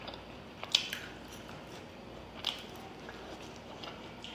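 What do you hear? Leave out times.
Close-miked eating sounds: wet chewing and squishy mouth sounds of noodles and Manchurian balls, with scattered small clicks.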